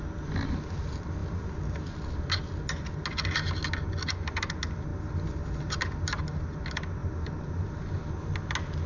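Small wrench clicking and scraping against a nut and the metal parts of a 3D printer's tool dock while the nut is being tightened. Sharp light clicks come in an irregular run from about a third of the way in, over a steady low hum.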